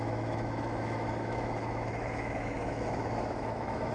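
Bizon Z040 combine harvester working in the field: its freshly rebuilt diesel engine runs steadily under load with the threshing machinery turning, a constant low hum without change in pitch.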